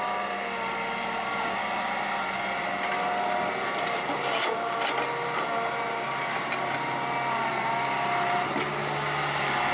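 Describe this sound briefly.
Hitachi EX120 hydraulic excavator digging earth: its engine and hydraulics run with a steady whine under frequent sharp clanks and knocks.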